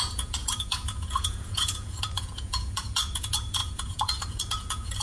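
A thin stirrer swirled by hand in a glass beaker of sodium citrate solution to dissolve the salt: rapid, irregular clinks against the glass, many with a short ring.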